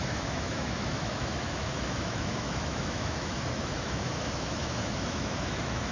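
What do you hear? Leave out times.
Waterfall: a steady, loud rush of white water pouring over a rock ledge into the river below.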